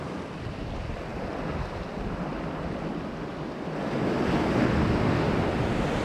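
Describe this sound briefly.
Surf breaking and washing over rocks at the foot of a seawall, a steady rush that swells and eases as the waves come in.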